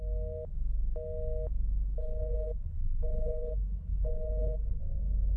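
Telephone busy signal coming from a handset lying off the hook: a two-note tone that beeps on and off about once a second, five beeps. It plays over a steady low rumble.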